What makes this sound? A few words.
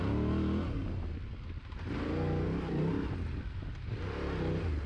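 motorcycle engine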